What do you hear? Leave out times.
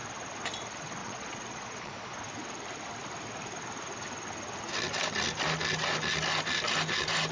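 A steady rushing hiss like flowing water, with a few light clicks.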